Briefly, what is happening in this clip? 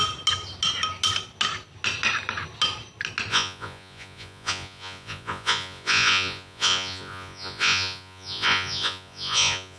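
Metal spoon stirring a thick dipping sauce in a ceramic bowl.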